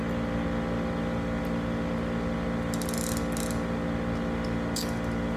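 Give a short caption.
Steady humming whir of a room humidifier.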